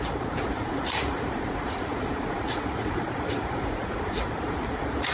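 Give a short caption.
Knife blade shaving a thin bamboo strip as it is drawn along the edge.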